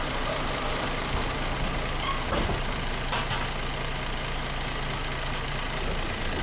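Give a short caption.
MAN Lion's City NL 283 city bus's diesel engine idling steadily at an unchanging pitch.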